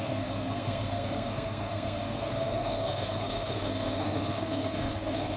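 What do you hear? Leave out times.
Gryphon coral bandsaw running steadily, its blade cutting through a Lobophyllia coral colony with water splashing off the blade.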